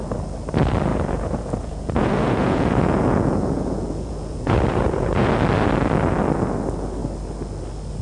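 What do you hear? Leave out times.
Artillery shell explosions.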